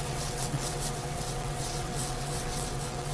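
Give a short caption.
Pencil scratching on drawing paper in quick, short strokes, very faint.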